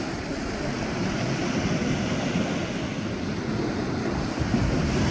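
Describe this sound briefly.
Small waves breaking and washing up on a sandy beach.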